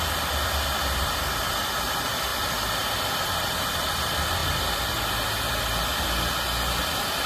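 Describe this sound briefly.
Hand torch flame burning steadily, a hiss with a low rumble beneath, as it heats the pinched-off end of a refrigerant line to seal it with solder.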